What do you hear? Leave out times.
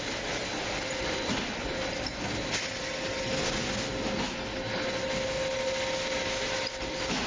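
Automatic bottle sticker-labeling machine running: conveyor and labeling-head motors giving a steady mechanical whir with a constant hum, and one sharp click a little past the midpoint.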